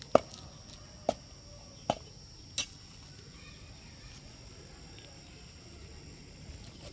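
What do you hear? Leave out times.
A long-handled hand tool chopping into gravelly ground.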